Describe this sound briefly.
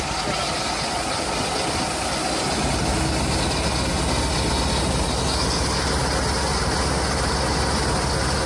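Massey Ferguson 860 combine harvester running steadily while working.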